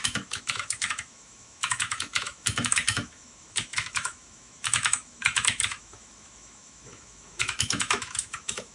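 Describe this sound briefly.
Typing on a compact backlit keyboard: quick runs of key clicks in short bursts.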